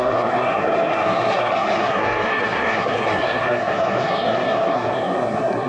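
Formula 1 tunnel-hull racing boats' outboard engines running at racing speed: a loud, steady high-pitched drone whose pitch wavers slightly as several boats pass.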